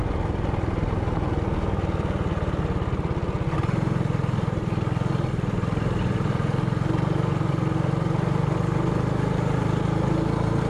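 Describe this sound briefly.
Trailmaster Hurricane 200X mini bike's single-cylinder engine running steadily under way.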